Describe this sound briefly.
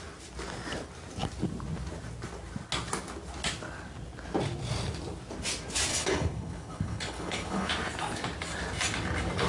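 Irregular clicks, rattles and scrapes of the old clutch cable being worked out of a Bajaj Pulsar 150's handlebar clutch lever and cable housing.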